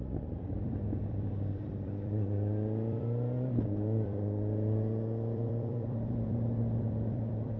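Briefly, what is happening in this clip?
Suzuki GSR750 motorcycle's inline-four engine under way at low road speed, its note climbing in several short rises as the throttle opens and dropping back in between.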